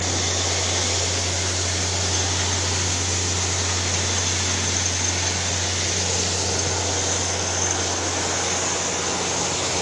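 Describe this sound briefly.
Borewell drilling rig running steadily as it drills, a constant low engine hum under a loud even hiss of water and rock slurry being blown up out of the bore.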